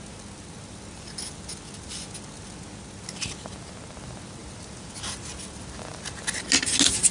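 Small hard objects handled by hand: quiet at first, then light clicks and scrapes, and a louder clatter of sharp clinks near the end. The rotary tool is not running.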